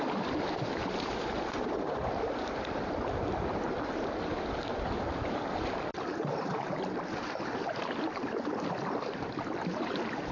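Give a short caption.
Inflatable kayak on a river.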